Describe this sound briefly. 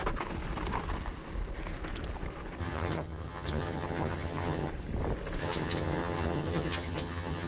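Trek Farley EX 8 fat bike riding fast down a rough dirt downhill trail: a constant loud rumble of wind buffeting the camera microphone and tyres on the ground, with frequent knocks and clatters as the bike rattles over bumps.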